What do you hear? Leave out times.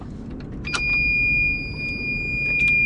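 Sailboat's inboard diesel engine being started: the panel's alarm buzzer sounds a steady high tone when the ignition comes on.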